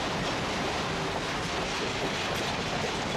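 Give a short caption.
Passenger cars of an excursion train rolling past, wheels clicking over the rail joints.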